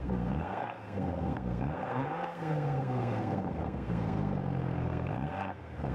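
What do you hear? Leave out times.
BMW 220i (F22) 2.0-litre turbocharged four-cylinder revved while standing still, heard at the tailpipes of a stainless-steel cat-back exhaust.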